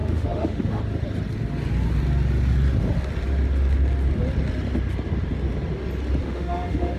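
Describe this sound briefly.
Steady low rumble of a moving motorcycle on a street, with faint voices breaking through now and then.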